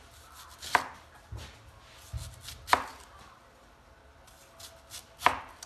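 Chef's knife slicing red onions into rings on a plastic cutting board: three sharp knocks of the blade striking the board, about two seconds apart, with softer thuds between.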